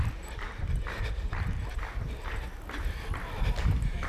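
The rhythm of a runner on the move: footfalls on asphalt and breathing, about two pulses a second, over a low wind rumble on the camera's microphone.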